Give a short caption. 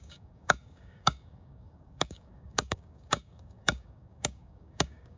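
Schrade Old Timer 169OT fixed-blade knife, with its 5-inch D2 steel drop-point blade, chopping a V-notch into a log.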